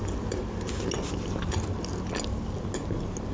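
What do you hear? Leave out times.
A person chewing a mouthful of shawarma with the mouth closed, close to the microphone.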